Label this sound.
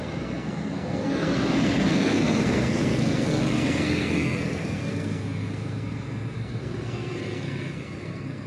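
road traffic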